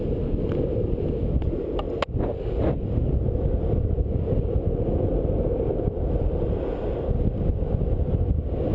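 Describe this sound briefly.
Steady roar of a longboard's wheels rolling fast on asphalt under heavy wind buffeting on the rider-mounted microphone during a downhill run.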